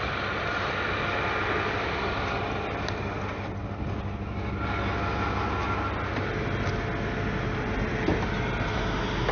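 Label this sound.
car engine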